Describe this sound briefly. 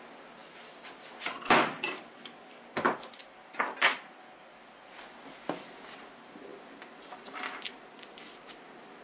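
Metal clinks and taps as new sealed ball bearings are fitted onto the right angle drill's steel shaft, using a socket as a driver in a bench vise.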